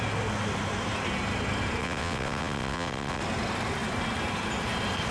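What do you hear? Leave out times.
Steady engine and road noise of a car driving, heard from inside the cabin, with a low, even engine hum.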